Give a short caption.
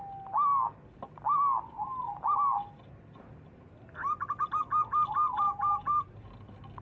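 Zebra dove (perkutut) singing: a quick rattling trill.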